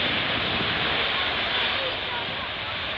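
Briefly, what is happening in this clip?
Boeing 767's twin jet engines at high power on the runway.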